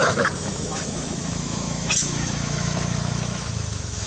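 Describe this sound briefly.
Macaque monkeys making short, scattered calls.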